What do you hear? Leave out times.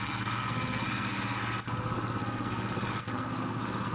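Juki TL2000Qi straight-stitch sewing machine running steadily while free-motion quilting, its needle stitching through the quilt layers.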